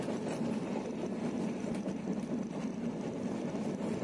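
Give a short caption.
Steady rumble of a passenger train running along the track, heard from inside the carriage, with a few faint clicks of the wheels on the rails.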